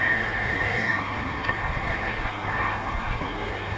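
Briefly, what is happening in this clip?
Greater Anglia Class 755 bi-mode unit approaching slowly, giving a steady high whine made of several tones over a low hum.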